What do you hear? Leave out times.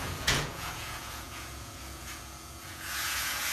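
Metal-framed glass sliding door panel pushed along its track by hand, the rollers rumbling.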